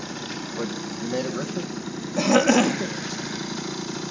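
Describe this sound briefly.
Small motor scooter engine idling evenly, running fine after having bogged down.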